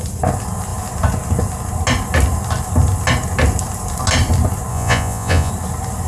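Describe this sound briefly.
Kitchen handling sounds around a frying pan on a gas stove.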